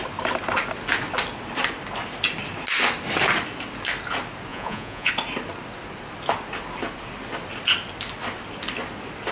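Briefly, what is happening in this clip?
Close-up eating of a seafood boil: irregular sharp cracks and snaps of crab and shrimp shells being broken and peeled by hand, with wet chewing and smacking between them.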